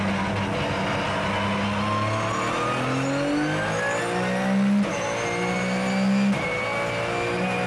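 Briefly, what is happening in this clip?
Porsche 997 GT3 Cup race car's flat-six engine heard from inside the cabin at racing speed.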